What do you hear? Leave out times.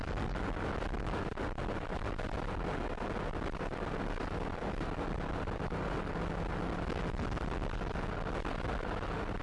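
Motor scooter ridden at steady speed: a loud, unbroken rush of wind on the microphone over the engine's steady hum.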